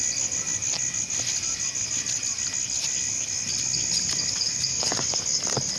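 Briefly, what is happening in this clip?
Night insects trilling in a steady, rapidly pulsing high chorus.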